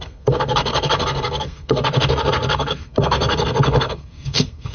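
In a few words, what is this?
scratch-off ticket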